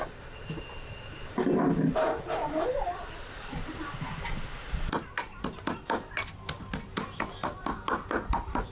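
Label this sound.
mortar and pestle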